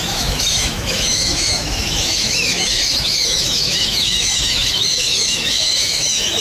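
Many parrots calling at once: a dense, unbroken chatter of short, high chirps and screeches.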